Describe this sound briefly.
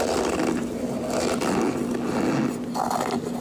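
Biting and crunching of crumbly, powdery white chunks being eaten close to the microphone, many short crackly snaps throughout. A steady low hum runs underneath.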